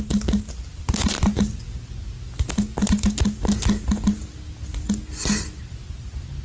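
Fingertips tapping keys on a smartphone's touchscreen keyboard, a quick irregular run of light taps that stops a little past four seconds, followed by a brief soft swish.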